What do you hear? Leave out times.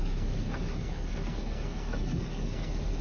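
Heavy rain falling on a moving car's roof and windscreen, heard from inside the cabin as a steady hiss over the low rumble of the car's engine and tyres on the wet road.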